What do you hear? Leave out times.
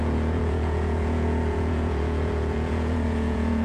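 ATV engine running steadily under throttle through mud and water, its pitch rising and falling slightly with the throttle.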